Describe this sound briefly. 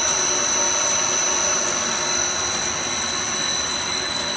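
Pet chew extruder line running: a steady industrial machine noise with a high-pitched steady whine, from the extruder drive and the wire-mesh conveyor.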